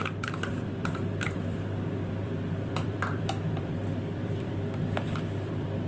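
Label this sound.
plastic dishes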